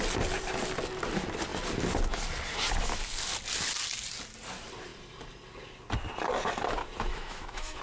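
Plastic shrink-wrap crinkling and tearing as it is pulled off a sealed 2016 Panini Honors football card box, with a few soft knocks of the cardboard box being handled later on.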